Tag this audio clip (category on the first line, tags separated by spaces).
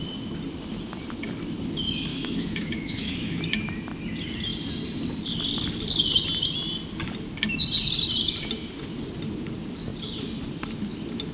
Soundscapes > Nature
alice-holt-forest raspberry-pi natural-soundscape modified-soundscape data-to-sound Dendrophone phenological-recording nature field-recording sound-installation soundscape weather-data artistic-intervention